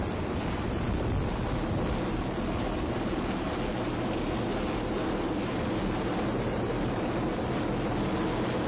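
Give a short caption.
Loud wind and helicopter rotor downwash buffeting the microphone, with water rushing past an RNLI inshore lifeboat as an RAF Sea King hovers overhead.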